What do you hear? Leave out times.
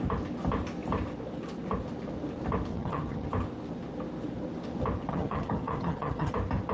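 Diced jalapeños cooking in melted butter in a pan.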